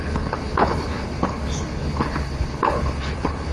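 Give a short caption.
Tennis balls struck by racquets in a groundstroke rally.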